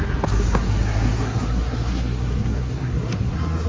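Street noise: a steady low rumble of road traffic.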